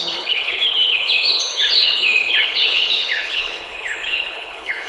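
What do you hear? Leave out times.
Birds chirping and peeping, many short high notes overlapping in a continuous chorus over a steady background hiss.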